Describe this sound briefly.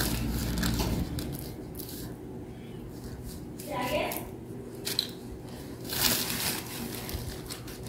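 Thin plastic garbage-bag sheeting crinkling in soft, scattered rustles as it is handled, folded and pressed onto a bamboo kite frame.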